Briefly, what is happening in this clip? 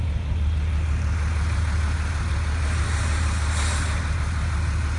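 A river ferry's engine running steadily under way, a deep continuous drone.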